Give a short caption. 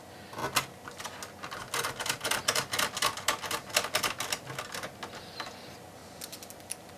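Small Phillips screwdriver driving screws into the metal mainboard shield of an all-in-one PC: three spells of rapid, light metallic clicking and scraping as the screws are turned home.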